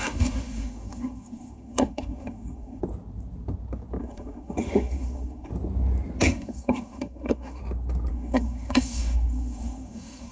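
Sharp plastic clicks and knocks as a tool and fingers work the clip of a BMW F30 glove box damper, over a low handling rumble. The loudest click comes about six and a half seconds in, with others about one and a half and eight and a half seconds in and many small ticks between.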